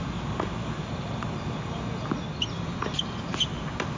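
Tennis ball being hit and bouncing during a rally: sharp pops roughly a second apart, with a few short high squeaks in the second half.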